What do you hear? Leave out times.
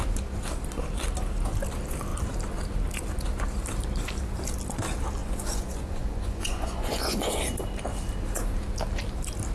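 Close-up chewing of rice eaten by hand, with wet lip smacks and mouth clicks, and fingers squishing and mixing rice on a steel plate.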